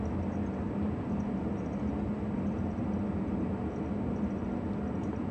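Steady low hum and rumble, unchanging throughout, with a few faint light ticks scattered over it.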